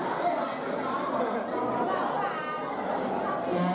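Speech and chatter: several voices talking at once in a large, echoing hall.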